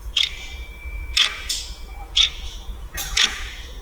Sound effects > Objects / House appliances
Clock Ticking(echo)
Clock ticking with a slight echo. Recorded with Rode NT1a microphone.
Ticking, Tick, Clock